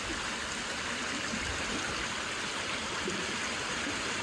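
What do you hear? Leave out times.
A few short rasping strokes of sandpaper worked by hand over an African blackwood knife handle.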